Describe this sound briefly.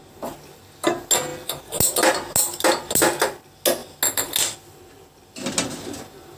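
Metal kadhai clanking against the gas stove's iron grate as it is set on the burner: a quick run of sharp metallic clanks.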